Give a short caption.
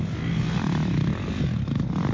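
Several dirt bike engines running around a motocross track, revving up and down as the riders accelerate and shift. One bike is loudest.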